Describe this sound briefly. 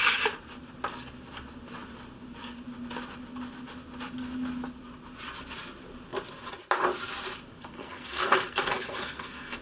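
Hand-sewing a long-stitch book binding: thread drawn through the sewing holes of folded paper signatures and the cover in short swishes, with paper rustling as the pages and cover are handled.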